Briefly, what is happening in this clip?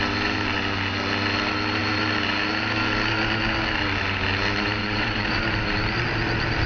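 Quadcopter motors and propellers running, heard from a camera on the craft: a steady multi-pitched drone.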